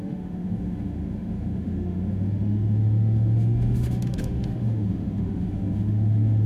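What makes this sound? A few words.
car interior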